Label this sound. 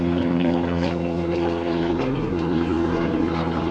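propeller airplane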